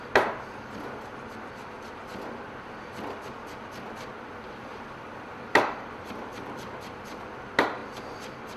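Chef's knife dicing a red bell pepper on a cutting board: quick light taps of the blade through the pepper onto the board, with three louder knocks, one about half a second in and two more about five and a half and seven and a half seconds in.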